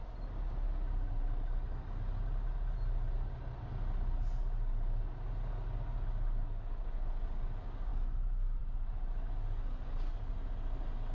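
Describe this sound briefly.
Semi tractor's diesel engine running steadily as the truck moves, heard from inside the cab.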